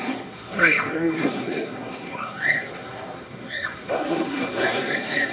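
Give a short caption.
R/C monster truck's electric motor whining in short throttle bursts, each a quick rise and fall in pitch, several times, with people talking in the background.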